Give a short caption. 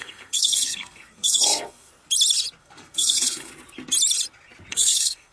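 Budgerigar nestlings begging.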